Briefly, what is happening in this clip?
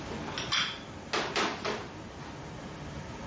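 Dishes being set down on a stainless-steel counter: saucers and small flan cups knock and clink against the metal.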